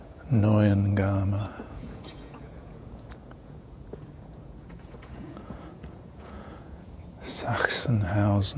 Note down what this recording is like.
Close to the entrance of the cemetary, the memorial is a circle of stones each bearing the name a concentration camps.